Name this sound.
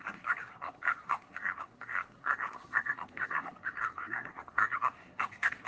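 fiddle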